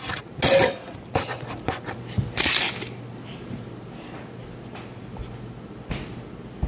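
Handling noises at a table as food and its wrapping are moved about by hand on a paper plate: a few knocks, a loud bump about half a second in and a short crinkle of plastic about two and a half seconds in, then only a couple of faint taps.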